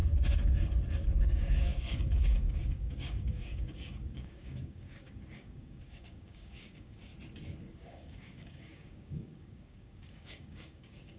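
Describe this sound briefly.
Flat bristle brush dabbing and dragging oil paint across oil painting paper: faint, irregular scratchy strokes.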